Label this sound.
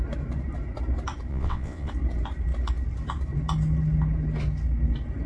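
keyboard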